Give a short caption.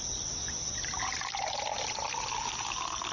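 Steady high-pitched chirring of crickets.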